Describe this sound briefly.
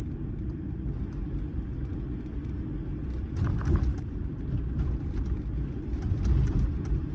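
Steady low rumble of a moving road vehicle, with brief fainter sounds on top now and then.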